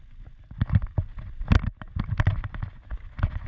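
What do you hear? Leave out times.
Mountain bike ridden fast down a dirt forest trail: tyre noise on the dirt with frequent sharp knocks and rattles from the bike hitting bumps.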